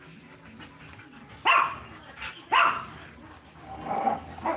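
Small dogs barking in a cage: two sharp barks about a second apart, then quicker, busier barking starting near the end.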